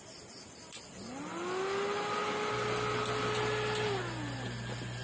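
A sharp switch click, then a small electric motor whirring up in pitch, holding steady for about two seconds and winding back down. Under it, from about two and a half seconds in, a low steady mains hum from the homemade sine-wave inverter and its toroidal transformer.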